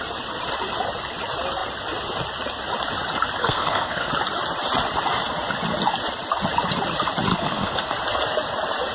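Small forest creek running steadily, a continuous rush of flowing water. A single brief click sounds about five seconds in.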